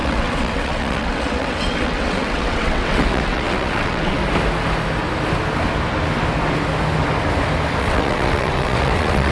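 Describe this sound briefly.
Lionel O gauge model trains running on metal track: a steady rumble and clatter of wheels and motors.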